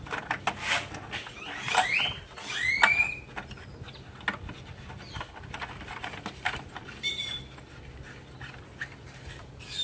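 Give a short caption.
Light clicks and taps of small plastic and metal parts being fitted by hand onto a plasma cutter's internal air filter and regulator. A bird chirps over it.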